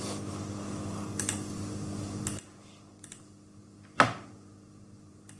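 A handful of sharp computer mouse clicks, the loudest about four seconds in, over a faint steady hum that cuts off partway through.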